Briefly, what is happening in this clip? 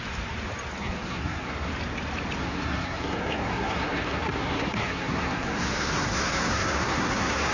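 Surf washing on a beach.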